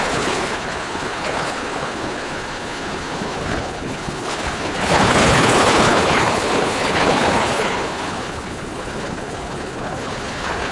Soundscapes > Nature
Beach Cave XY ST
Tascam dr-100mkiii Rhode XY stereo mic
ocean, sea, beach